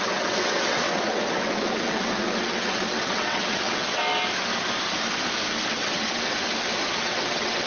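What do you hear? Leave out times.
O-gauge model freight cars rolling past on three-rail track: a steady rolling rattle of metal wheels on the rails.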